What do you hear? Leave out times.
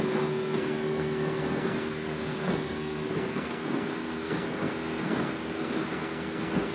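Honda 15 hp four-stroke outboard motor driving the boat under way.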